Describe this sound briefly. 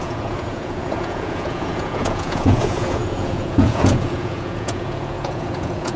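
Tipper lorry's diesel engine running steadily at low speed, heard inside the cab, with a handful of short knocks and rattles from the truck as it moves.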